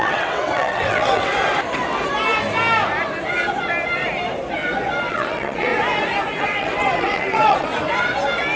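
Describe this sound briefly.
Spectators chattering, many voices talking over one another at once.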